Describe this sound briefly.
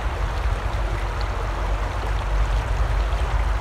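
River water flowing steadily: a continuous, even rushing, with a steady low rumble underneath.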